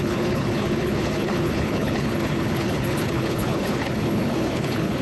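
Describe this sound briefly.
Truck's diesel engine running steadily under way, with road and tyre noise.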